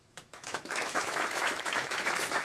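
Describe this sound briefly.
A quiet room.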